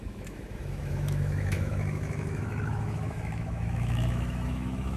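A motor vehicle engine running close by, coming in about a second in and holding a low, steady note. A few light clinks of a spoon in a steel mixing bowl sound over it.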